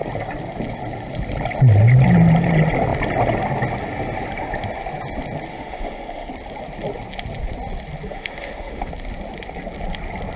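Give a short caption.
Underwater, a scuba regulator's exhaled bubbles gurgle past the microphone in four bursts.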